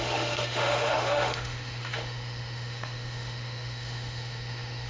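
Rope rasping as it is pulled through the vertical tuning ropes of a small rope-tuned djembe for about a second and a half, while a Mali weave is worked in to tighten the drum head; a couple of faint ticks follow. A steady electrical hum runs underneath.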